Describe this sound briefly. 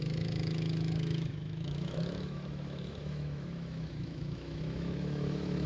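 Tao Tao TForce 110cc youth ATV's small single-cylinder four-stroke engine running as it is ridden, its pitch rising and falling with the throttle.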